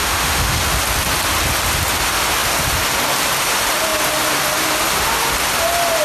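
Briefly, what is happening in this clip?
Heavy rain falling steadily in a dense, even hiss.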